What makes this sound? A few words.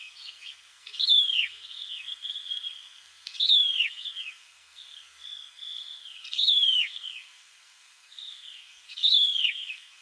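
bird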